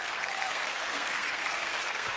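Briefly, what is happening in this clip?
A large concert-hall audience applauding, a steady dense clapping that holds without a break.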